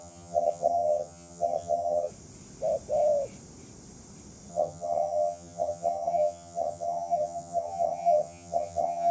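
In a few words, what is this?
dove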